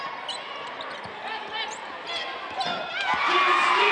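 A basketball bouncing on a hardwood court, a few short thumps, with short high sneaker squeaks over a murmur of voices in the gym. The voices grow louder in the last half-second or so.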